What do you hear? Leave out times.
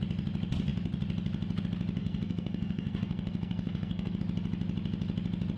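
Toro Wheel Horse 1232XL ride-on mower's engine running steadily with its exhaust pipe missing, so it is really loud, unmuffled and sounds dreadful, while the mower is driven back and forth.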